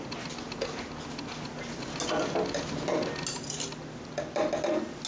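Metal teaspoon clinking against a small glass bowl and a plastic bottle as liquid is spooned from one into the other: one sharp clink at the start, then a scatter of lighter clinks and taps.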